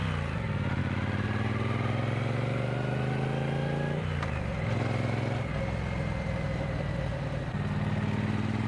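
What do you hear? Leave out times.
Triumph Speed Twin 900's 900 cc parallel-twin engine under way, its note climbing under throttle and dropping back several times.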